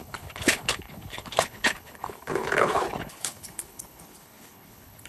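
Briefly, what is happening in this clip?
Gear being handled and stowed.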